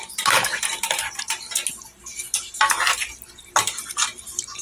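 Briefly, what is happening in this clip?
A metal spoon scraping and clinking against a cooking pot in irregular strokes while chicken leg quarters are turned and stirred in broth, with some liquid sloshing.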